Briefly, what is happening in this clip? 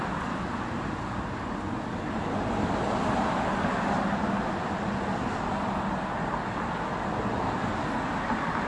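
City street traffic noise: a steady road hum that swells several times as cars pass.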